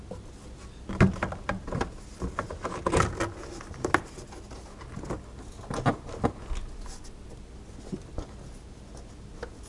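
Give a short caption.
2004 GMC Envoy's plastic air intake resonator and rubber intake hose being handled and seated on the engine: scattered knocks, rubs and clicks of hard plastic.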